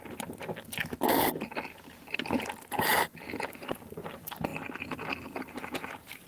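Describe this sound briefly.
Close-miked eating sounds: a person slurping instant cup noodles in loud sucking pulls.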